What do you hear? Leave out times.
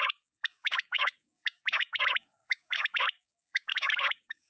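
Common quail calling.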